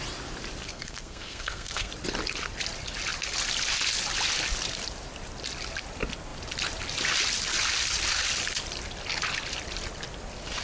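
Red deer in a muddy wallow: wet sloshing and splashing of mud and water in irregular bursts, the strongest about three and a half seconds in and again around seven and a half seconds in.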